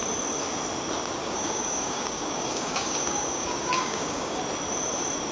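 Insects calling steadily in a high, continuous drone, with a second high call that swells about every second and a half. Beneath them is an even low hum of distant highway traffic, with a few faint ticks, the largest about three and a half seconds in.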